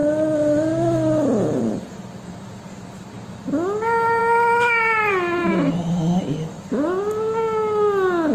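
A kitten yowling three times while it is held and handled. Each drawn-out call lasts about two seconds and rises then falls in pitch.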